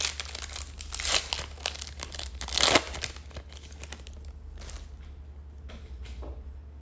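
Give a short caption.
A Topps Gallery baseball card pack's wrapper being torn open and crinkled by hand. It starts with light handling clicks.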